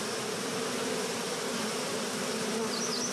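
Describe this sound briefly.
A honeybee swarm buzzing steadily in a low, even hum as the bees walk into a top-bar hive.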